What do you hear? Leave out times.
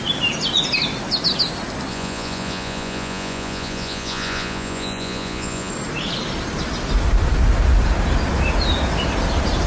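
Small birds chirping in short calls now and then over a steady outdoor hiss.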